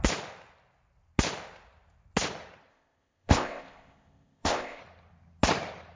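Six rifle shots from an AR-15 chambered in 5.7x28 mm, fired semi-automatically about one a second, each ringing out for most of a second before the next.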